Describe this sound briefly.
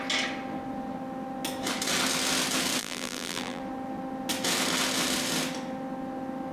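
MIG welder tack-welding a sheet-metal patch panel.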